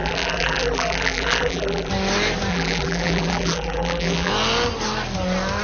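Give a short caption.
Car doing a burnout.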